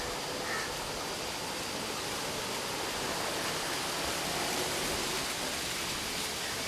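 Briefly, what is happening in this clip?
Steady, even rushing noise of the outdoor air, with no distinct events standing out.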